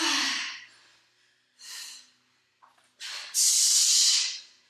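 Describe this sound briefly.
A woman breathing hard from exertion during burpees and dumbbell snatches.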